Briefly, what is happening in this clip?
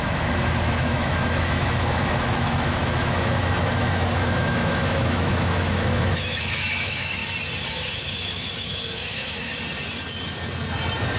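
Norfolk Southern GE 16-cylinder diesel locomotives passing at close range with their engines running.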